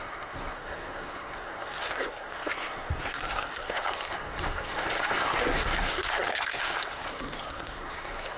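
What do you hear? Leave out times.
Water splashing and trickling at the river's edge in irregular bursts.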